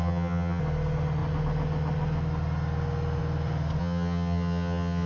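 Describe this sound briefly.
Skid steer's diesel engine running steadily, heard from inside the operator's cab.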